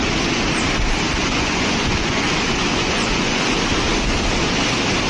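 Steady rushing noise with wind buffeting the microphone in uneven low gusts, the strongest about a second in.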